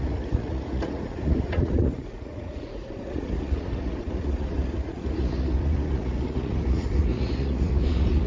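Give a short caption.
Steady low rumble of a diesel multiple unit idling at the station platform, with wind on the microphone.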